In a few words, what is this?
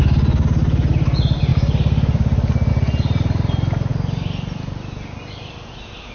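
cow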